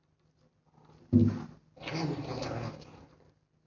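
A sudden loud sound about a second in, then a long, loud wordless vocal sound from a young woman lasting about a second and a half.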